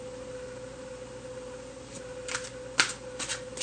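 Tarot cards being handled and shuffled: a few crisp clicks and snaps starting about halfway through, over a faint steady tone.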